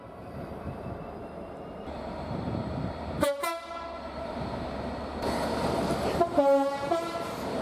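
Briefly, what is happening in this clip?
A run of British train horns, one clip after another: a diesel multiple unit's engine running steadily.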